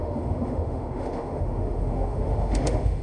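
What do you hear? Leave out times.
Car interior noise as the car moves slowly along a flooded road: a steady low rumble of engine and tyres through standing water.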